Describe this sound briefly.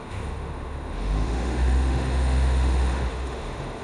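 Recycling truck's diesel engine rumbling, revving up and holding high revs several times as it works the kerbside pickup, with a whine that rises and falls with the revs.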